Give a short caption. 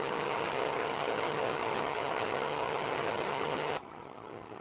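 Military vehicle driving.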